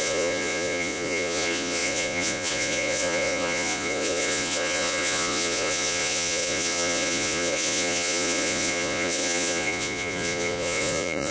Casino Noise
Various noises recorded in casino's mixed together.
Casino-background, slot-machine